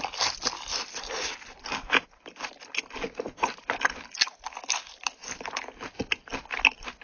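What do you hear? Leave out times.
Close-miked crunchy chewing of a bite of Bburinkle seasoned boneless fried chicken, a dense run of crisp crackles from the fried coating with a couple of short pauses.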